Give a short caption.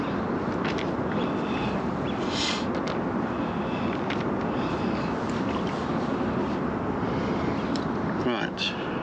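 Steady outdoor background noise, much like wind on the microphone.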